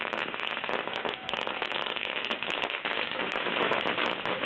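A dense barrage of French bangers (small firecrackers) going off in rapid succession, many sharp bangs a second merging into continuous crackling.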